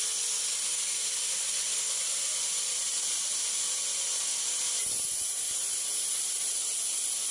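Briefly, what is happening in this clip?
Band sawmill blade cutting through teak, a steady high-pitched hiss of the running band in the wood.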